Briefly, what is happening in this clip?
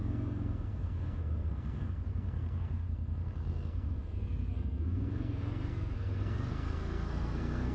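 ATV engine running under load as the quad is ridden over snowy ground, its pitch rising and falling again and again with the throttle.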